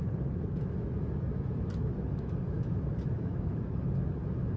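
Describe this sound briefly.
Steady cabin drone of an Airbus A330-900neo in flight, the engines and airflow making an even low rush.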